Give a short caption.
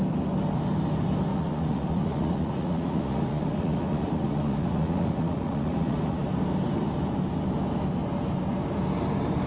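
Evektor EuroStar light aircraft's engine and propeller droning steadily in flight, heard inside the cabin with airflow noise.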